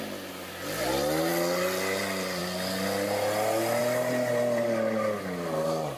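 An off-road 4x4's engine revving hard. The revs climb about a second in, hold high for about four seconds, then drop back near the end.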